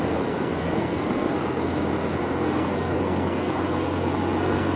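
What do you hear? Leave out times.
Steady ride noise on a mountain bike's action camera, likely wind on the microphone and tyres rolling.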